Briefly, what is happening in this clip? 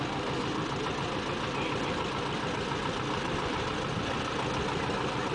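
Small 18-inch gauge narrow-gauge diesel locomotive running slowly as it approaches, its engine noise steady and growing gradually louder.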